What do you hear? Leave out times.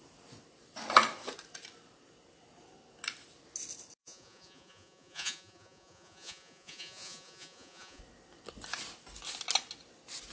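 Scattered short clicks and rustles of a handheld phone being handled close to its microphone, in a quiet room.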